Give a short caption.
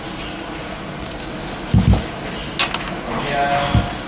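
Clicks and taps from a Xiaomi Mi A2 smartphone being handled as its freshly glued display is squeezed into the frame by hand.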